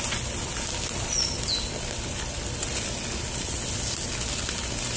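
Open wood fire crackling with scattered sharp pops, under a steady sizzle from chicken pieces roasting on a wire grill over the flames.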